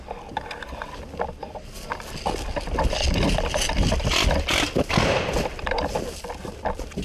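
Handling noise from a rifle-mounted action camera: knocks, scrapes and rustling of gear and clothing as the player moves and crouches, with a rumble of wind and buffeting on the microphone. There is a cluster of sharp knocks around the middle.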